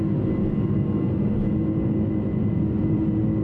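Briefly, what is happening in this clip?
Boeing 747-400 engines at take-off thrust, heard from inside the cabin: a loud, steady jet whine with several held tones over a broad rush.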